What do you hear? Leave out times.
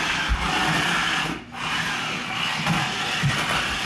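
Toy RC stunt car's small electric motors whining steadily as it drives on a hardwood floor, with scattered knocks from the car.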